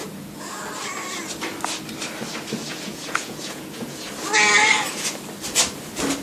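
Burmese cat meowing twice: a softer meow about half a second in and a louder one a little past the middle, with a few light clicks and rustles between.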